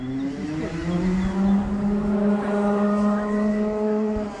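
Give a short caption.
Racing kart's two-stroke engine revving hard as the kart accelerates.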